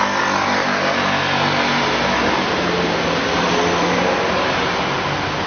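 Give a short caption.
Street traffic: a steady wash of vehicles running and passing.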